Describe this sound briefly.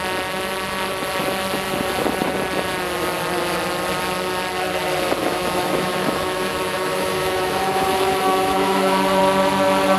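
Tarot X8 coaxial octocopter flying, its eight motors spinning DJI 1552 propellers in a steady, many-toned drone whose pitch wavers up and down as the motors change speed.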